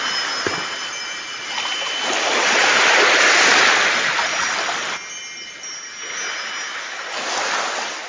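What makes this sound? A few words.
sea waves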